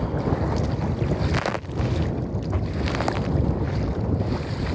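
Strong wind buffeting the microphone in a low, steady rumble, with choppy waves splashing against the kayak's bow, a few sharper splashes standing out.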